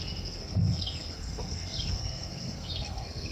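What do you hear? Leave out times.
Insects buzz in a steady high drone that swells louder several times.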